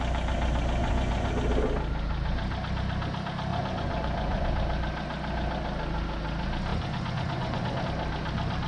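An engine idling steadily at low speed.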